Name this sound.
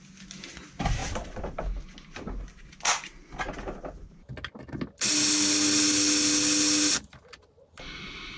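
cordless drill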